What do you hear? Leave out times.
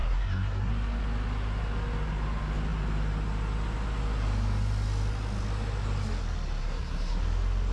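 JLG G10-55A telehandler's diesel engine running, its pitch stepping up and down several times as the boom and forks are worked.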